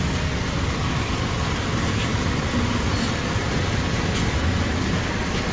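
Steady low background hum and rumble of a store interior, with a single light knock at the very start as a small brass pitcher is set down on a shelf.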